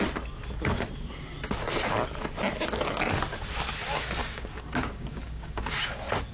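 Small cardboard trading-card hobby boxes being handled and set down in stacks on a table: a string of irregular knocks and taps, the loudest about three seconds in and again about six seconds in, over a low steady hum.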